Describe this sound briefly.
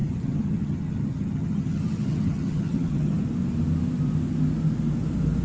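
Ford Fiesta Mk7 engine running as the car drives slowly through an underground car park.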